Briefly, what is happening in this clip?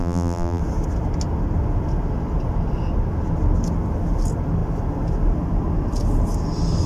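Steady road and engine noise inside the cabin of a 2017 Lexus cruising on a highway, with a few faint clicks.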